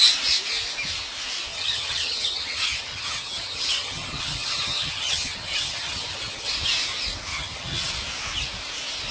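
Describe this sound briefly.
A large flock of rose-ringed parakeets squawking all at once, a steady din of many short, shrill overlapping calls.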